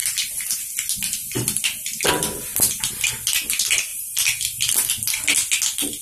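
Mustard seeds and cumin spluttering in hot oil in a steel kadhai: irregular small pops and crackles. This is the tadka stage, where the seeds pop once the oil is hot enough.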